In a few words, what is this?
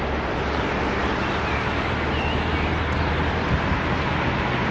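ambient noise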